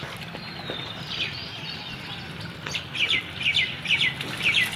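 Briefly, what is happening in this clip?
Birds chirping in short calls and quick runs, over water from a hose running and splashing onto a whole-house water filter cartridge as it is rinsed.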